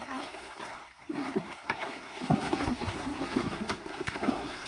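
A hooked fish thrashing at the water's surface, making a run of irregular splashes over a steady wash of churned water.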